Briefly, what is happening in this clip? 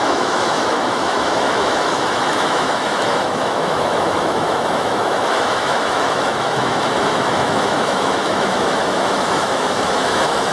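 Airbus A320-214 jet engines, CFM56 turbofans, landing on a rain-soaked runway, blended with the steady rush of heavy rain.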